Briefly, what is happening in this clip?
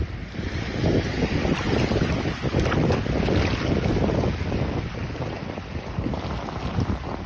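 Wind buffeting the microphone over small waves lapping in shallow sea water.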